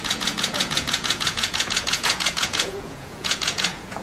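Still-camera shutters firing in a rapid burst of clicks, about nine a second for nearly three seconds, then a second short burst just before the end.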